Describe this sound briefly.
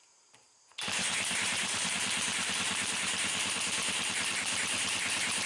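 DeWalt cordless high-torque impact wrench, set to its lowest setting, hammering rapidly against a badly stuck muzzleloader breech plug.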